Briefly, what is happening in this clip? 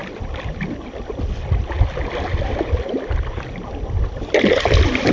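Lake water sloshing and splashing against a canoe's hull close to the waterline, with paddle strokes in the water and surges of louder rushing water now and then.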